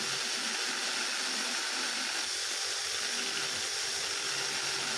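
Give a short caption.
Electric drill running steadily, spinning a small abrasive wheel against which a motorcycle camshaft lobe is held by hand and ground down to reshape the cam profile near its top.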